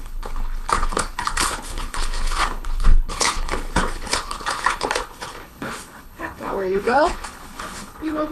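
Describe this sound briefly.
Foil hockey card packs being torn open by hand, a dense run of crackling tears and crinkles as the wrappers are ripped and pulled off the cards.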